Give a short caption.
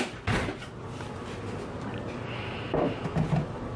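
Kitchen handling sounds.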